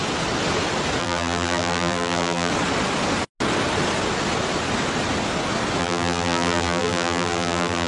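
Fast-flowing muddy floodwater rushing, a steady, even noise of water, broken by a brief dropout to silence about three and a half seconds in.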